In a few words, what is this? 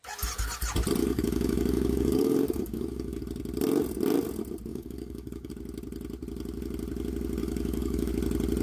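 motorcycle engine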